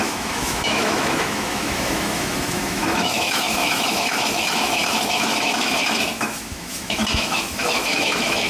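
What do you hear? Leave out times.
Chopped onions sizzling in hot oil in a metal frying pan, with a steel ladle scraping and clanking against the pan as they are stirred and tossed. The sizzle and clatter ease off briefly a few times.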